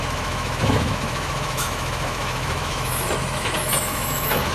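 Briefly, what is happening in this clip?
Side-loading garbage truck running steadily, with a thin steady whine over the engine, while its automated arm lifts and tips wheelie recycling bins.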